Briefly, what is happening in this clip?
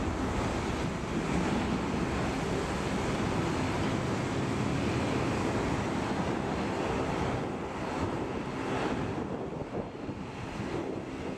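Boeing 737-700's twin CFM56-7B turbofan engines at takeoff thrust: loud, steady jet noise through the takeoff roll, lift-off and climb-out.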